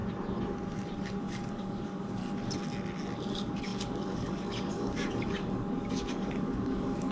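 Kitchen knife working the hard green skin off a slippery aloe vera leaf's gel, giving many faint, short squelching and squeaking strokes. A steady faint hum runs underneath.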